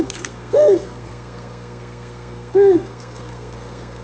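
A baby vocalising: three short, high cooing calls, each rising and falling in pitch, the second just under a second in and the third near three seconds in.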